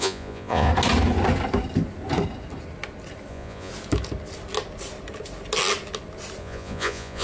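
Plastic refrigerator drawers and shelves being handled: a clatter about half a second in, then scattered clicks and a few short squirts from a trigger spray bottle of cleaner.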